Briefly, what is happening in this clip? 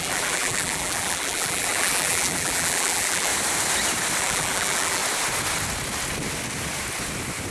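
Steady wind noise on the microphone over the wash of the sea.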